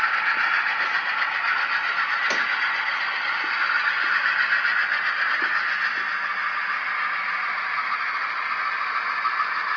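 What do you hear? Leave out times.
HO scale model trains running on the layout, a steady rolling clatter and hiss of wheels and motors on the track.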